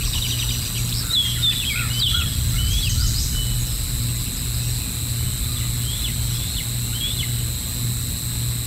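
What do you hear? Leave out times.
Juvenile bald eagles squeeing.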